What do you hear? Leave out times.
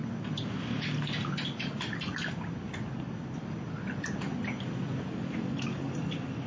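Gourami and patin catfish gulping and splashing at the water surface: a steady scatter of small splashes, smacks and drips.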